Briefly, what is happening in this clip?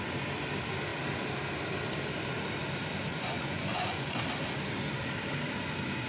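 Steady rushing noise at the stove, where fish bubbles in oil and yogurt in a nonstick frying pan.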